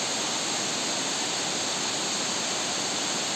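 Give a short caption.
Waterfall cascading down a stepped rock face into a pool: a steady, even rush of falling water.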